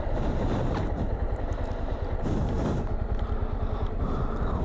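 Motorcycle engine running at low speed, a steady low rumble.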